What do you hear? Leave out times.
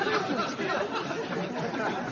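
Indistinct chatter: several voices murmuring, with no clear words.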